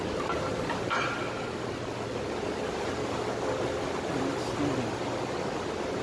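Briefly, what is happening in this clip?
Steady, even background noise of a large factory building.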